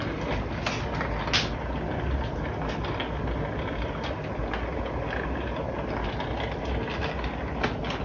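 Toy train running faintly on its track: a low steady rumble with a few light clicks.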